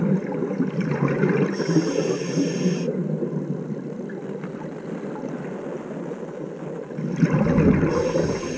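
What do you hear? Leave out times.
Scuba regulator breathing underwater.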